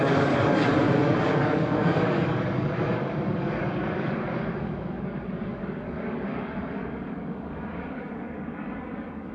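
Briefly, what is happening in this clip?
Twin CFM56-7B turbofans of a Boeing 737-700 climbing out just after takeoff and passing overhead.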